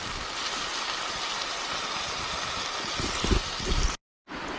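Ground beef and onions sizzling in a skillet over a campfire: a steady hiss, with a few low knocks about three seconds in. The sound cuts out briefly near the end.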